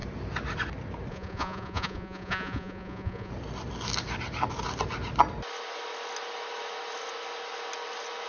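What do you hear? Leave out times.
A chef's knife dicing raw chicken on a plastic cutting board: irregular taps and scrapes of the blade on the board.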